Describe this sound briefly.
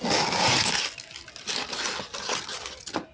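Cardboard shipping box being opened by hand.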